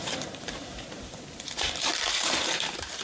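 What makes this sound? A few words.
card packs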